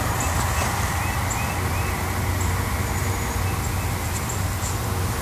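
Steady outdoor background noise: a constant low rumble with a few faint, short high chirps.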